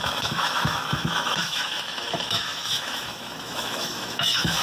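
A metal spoon stirring and scraping chicken livers around a stainless steel frying pan, with scattered sharp clinks against the pan, a cluster of them near the end, over a low sizzle of the frying food.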